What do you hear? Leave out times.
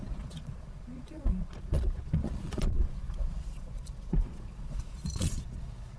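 Aerial fireworks display: a run of about a dozen sharp, irregularly spaced bangs and pops over a steady low rumble.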